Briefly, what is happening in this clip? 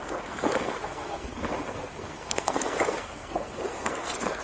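Outdoor shoreline ambience: wind on the microphone and small waves lapping, with irregular brief rustles and knocks throughout.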